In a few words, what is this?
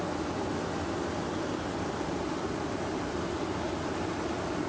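weir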